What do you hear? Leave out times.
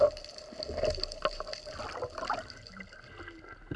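Muffled underwater sound from a camera underwater: water moving, with scattered clicks, knocks and gurgles.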